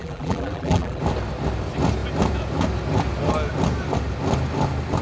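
Mercedes-AMG E63 S (W212) twin-turbo V8 with a decatted SuperSprint exhaust running at low revs: a steady low rumble broken by irregular sharp pops and crackles, a few each second.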